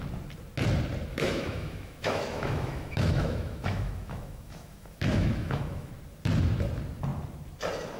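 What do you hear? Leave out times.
Basketball thudding on a hardwood gym floor during a shooting drill.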